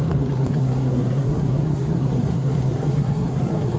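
The DC-3's radial piston engine idling on the ground, a steady low drone heard from inside the cabin while the propeller turns.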